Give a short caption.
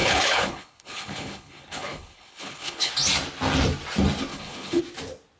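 Paper towel rustling and rubbing as it is wiped over a part by hand, in irregular strokes.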